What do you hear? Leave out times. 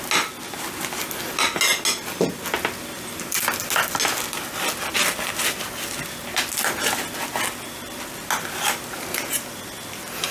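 Knife cutting through the crisp, oven-browned yufka layers of a minced-meat börek, clicking and scraping against the metal baking tray in irregular sharp clicks and crackles.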